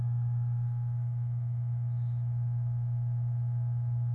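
Aquarium canister filter pumps humming: one loud, steady low hum with a few faint higher tones above it.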